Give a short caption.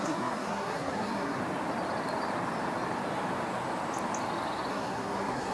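Steady rumble of a freight train of box wagons, hauled by a pair of Class 20 diesels, as it recedes, with birds chirping over it throughout.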